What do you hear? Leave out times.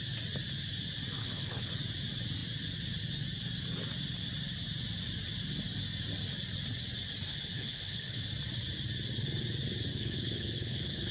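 Steady, high-pitched drone of a forest insect chorus, with a low rumble beneath it.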